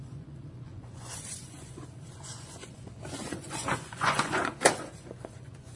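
Paper rustling as a page of a lined notebook is turned over, mostly from about three to five seconds in, ending in a sharp flap of the page.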